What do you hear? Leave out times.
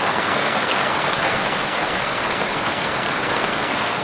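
Heavy rain falling steadily, an even hiss without distinct drops or thunder.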